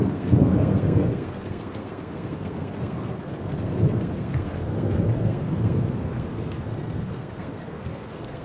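Steady rain with rolling thunder: a loud thunderclap rumbles right at the start, and fainter rumbles follow around three and a half to five and a half seconds in.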